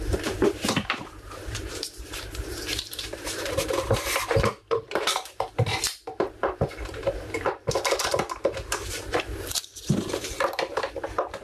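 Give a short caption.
Workshop clatter as wooden hatch parts and plastic bar clamps are handled and tightened on a wooden bench: many irregular knocks, clicks and clinks.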